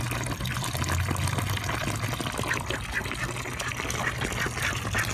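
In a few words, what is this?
water stream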